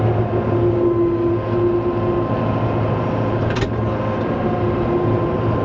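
Kubota M5-091 tractor's diesel engine running steadily, heard from inside the closed cab as a constant low drone with a steady hum, with a single sharp click about three and a half seconds in.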